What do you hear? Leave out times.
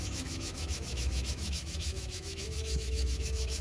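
Toothbrush bristles scrubbing back and forth over a grimy painted metal bracket in a car's engine bay, worked with engine-cleaning liquid: a quiet, continuous scratchy rubbing.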